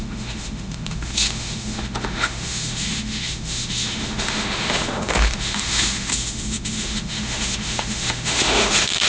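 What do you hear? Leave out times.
Pages of a spiral-bound grid-paper notebook being turned, each turn a papery swish, with a quieter rustle of the paper being handled in between.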